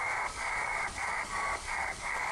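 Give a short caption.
Converted CB radio receiving on the 80-meter ham band.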